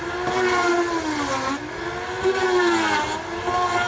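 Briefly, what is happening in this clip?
Paint Shaver Pro, an angle-grinder-type paint remover with a carbide cutter head, stripping paint from wooden shingle siding.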